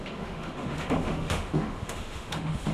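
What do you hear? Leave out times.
Passenger elevator running with a steady low rumble, with scattered clicks and knocks.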